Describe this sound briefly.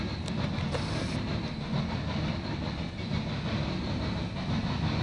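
Loaded Norfolk Southern coal cars rolling past at steady speed: a continuous, loud rumble of steel wheels on the rails, with faint repeated clicks as the trucks pass over the track.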